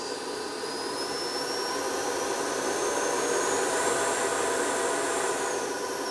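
The FMS Futura's 64mm 11-blade electric ducted fan running up under throttle: a whine that climbs steadily in pitch and loudness, holds near full power, then falls away near the end as the throttle is cut.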